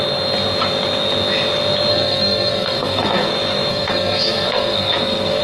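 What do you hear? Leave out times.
Hands rubbing and pressing a raw whole chicken, giving scattered soft wet taps and clicks, over a steady electrical hum with a high whine.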